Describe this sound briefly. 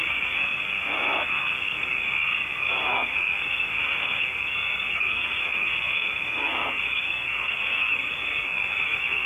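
Steady high hiss on a barn owl nest-box microphone.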